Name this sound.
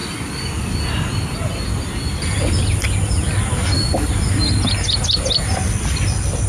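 bird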